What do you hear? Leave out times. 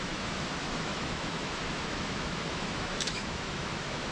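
Steady, even outdoor background hiss with no clear source, broken by a few faint clicks.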